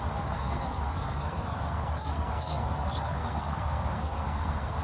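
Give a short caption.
Male common reed bunting singing.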